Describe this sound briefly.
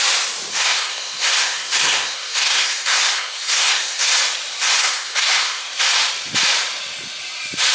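JNR Class C11 steam tank locomotive chuffing as it pulls slowly forward.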